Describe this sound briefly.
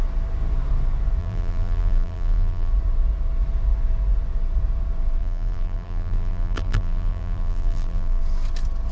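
A car heard from inside its cabin.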